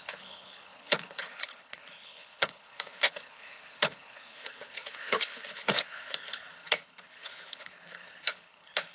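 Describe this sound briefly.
Knife cutting and picking at the edge of a hole in a red plastic coffee can while the can is handled: a string of irregular sharp clicks and snaps.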